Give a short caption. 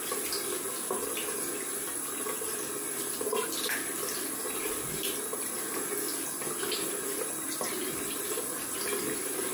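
Bathroom sink tap running steadily while cold water is splashed onto the face in a post-shave rinse, with small irregular splashes.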